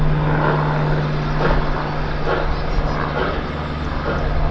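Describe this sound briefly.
GWR 94xx pannier tank steam locomotive 9466 working a train at a distance.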